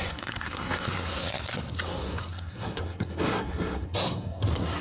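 Footsteps with crunches and scrapes on rock, irregular and faint, over a low steady hum of ambience.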